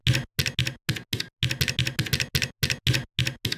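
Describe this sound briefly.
Typing on a computer keyboard.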